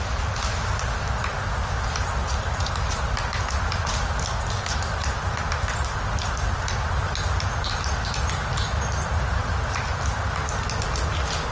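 Three-toed woodpecker pecking and prying bark off a pine trunk while foraging for insects under it: irregular light taps and crackles of flaking bark, over a steady low rumble.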